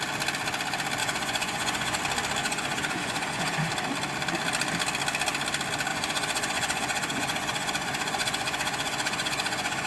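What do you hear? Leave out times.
JCB 3DX backhoe loader's diesel engine running steadily under load while the backhoe arm digs gravel.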